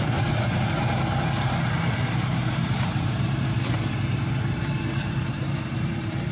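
A motor engine running steadily with a low hum, slowly fading, with a few faint clicks.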